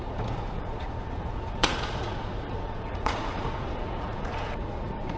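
Badminton racket strikes on a shuttlecock in a rally: sharp cracks, the loudest about one and a half seconds in and another about a second and a half later, with fainter hits around them. A steady hum runs underneath.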